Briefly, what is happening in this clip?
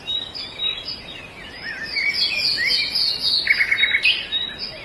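Chorus of wild birds chirping and calling.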